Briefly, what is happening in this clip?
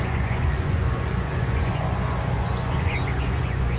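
Boeing 787 taxiing at idle: a steady low rumble.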